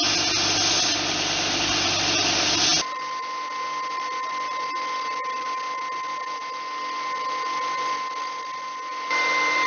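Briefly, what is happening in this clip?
A few irregular rubbing and knocking sounds.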